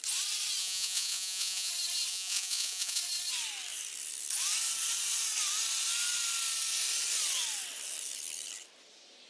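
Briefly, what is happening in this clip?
Angle grinder with a sanding disc running and sanding the face of a wooden chopping block. Its whine sags and recovers as the disc is pressed into the wood, in several runs with brief let-offs and one short stop.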